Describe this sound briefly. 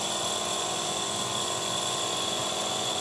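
Sewing machine running steadily, its needle stitching fast through fabric held in an embroidery hoop, with the motor's pitch wavering slightly.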